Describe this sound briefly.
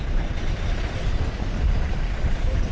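Vehicles driving along a rough dirt road.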